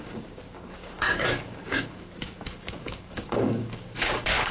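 A handful of sharp knocks and clicks from objects being handled and set down on a desk, with lighter ticks in between. The loudest knocks fall near the end.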